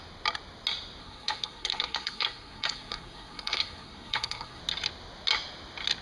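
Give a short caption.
A pair of white-tailed deer antlers rattled together very softly, tines tapping and lightly rubbing against each other in irregular clusters of sharp clicks. This is gentle early-season rattling, meant to sound like young bucks sparring lightly.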